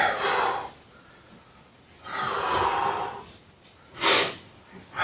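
A man breathing hard to catch his breath after sets of parallel-bar dips: two longer breaths, one near the start and one about halfway, then two short sharp breaths near the end.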